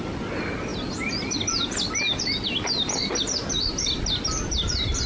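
A frog calling in a quick, continuous series of short, high chirps that starts about half a second in.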